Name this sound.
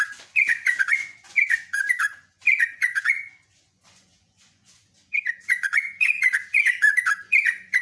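bulbul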